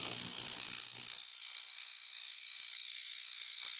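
A small generic ultrasonic cleaner, its metal tank filled with clean water, switched on and running: a steady, high, harsh buzz that is not a pleasant sound. A lower hum underneath fades out about one and a half seconds in.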